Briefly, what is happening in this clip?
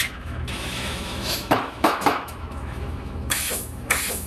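Unic espresso machine work: metal clinks and knocks.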